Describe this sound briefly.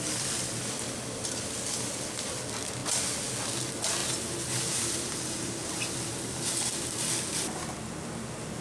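Chicken and vegetables sizzling on a charcoal grill grate, a steady hiss, with sharp clicks of metal tongs against the grate a handful of times.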